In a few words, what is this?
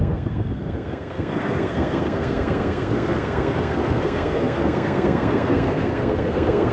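motorbike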